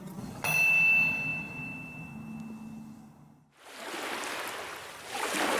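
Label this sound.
running water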